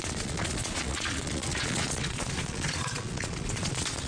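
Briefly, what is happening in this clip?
Wood campfire burning, crackling with many quick pops and snaps.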